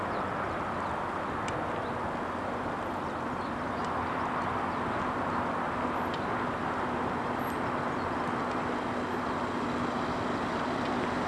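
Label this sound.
cars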